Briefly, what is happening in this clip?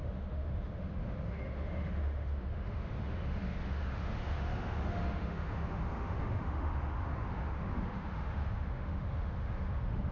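Road traffic going by on the adjacent avenue, heard from a moving bicycle over a steady low rumble of wind on the microphone.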